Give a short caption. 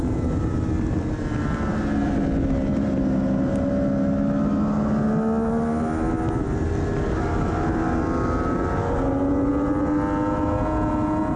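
Triumph Daytona 675R's inline three-cylinder engine heard from on board at race pace, its pitch climbing as it accelerates and falling back as it slows for corners, several times over, above a steady rush of wind noise.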